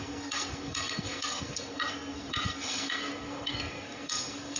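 A spoon clinking and scraping against a plate while eating: about fifteen short, irregular taps, each with a brief ring. A steady low hum runs underneath.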